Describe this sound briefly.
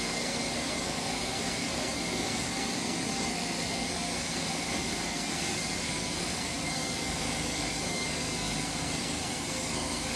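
CNC router running, giving a steady mechanical hum with several even tones.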